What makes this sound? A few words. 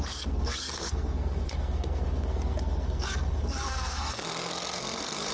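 engine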